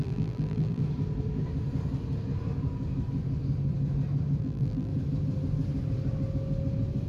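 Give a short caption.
Interior of a DSB Litra SA S-train running, its Siemens GTO-VVVF inverter and traction motors whining.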